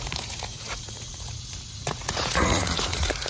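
Footsteps and rustling on dry leaf litter and dirt, with scattered small clicks and crackles, getting louder about halfway through.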